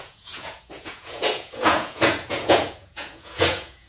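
Paper and craft tools being handled on a work table: a string of short rustles and light knocks, about six over a few seconds.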